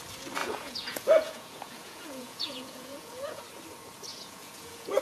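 A dog barks sharply about a second in and again just before the end, with softer, lower calls in between.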